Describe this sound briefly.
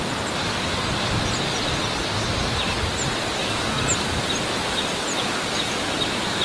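Steady rain hissing, with scattered small drip ticks.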